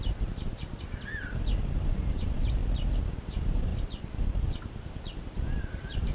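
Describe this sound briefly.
Small songbirds giving many short, high chirps, scattered irregularly.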